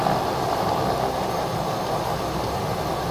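Cessna Grand Caravan's Pratt & Whitney PT6A turboprop engine running steadily at taxi power, propeller turning, as the plane rolls slowly down the runway.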